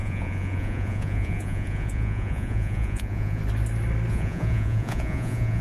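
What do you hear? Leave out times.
Land Rover Defender engine running steadily as it drives off-road, heard from inside the cabin.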